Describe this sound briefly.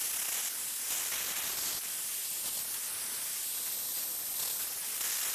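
Hand-held gas torch burning steadily with an even hiss, its blue flame heating a silencer's metal end cap to heat-colour it.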